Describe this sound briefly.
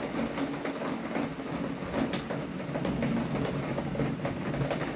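Rain falling, with many close drops tapping irregularly over a steady low rumble.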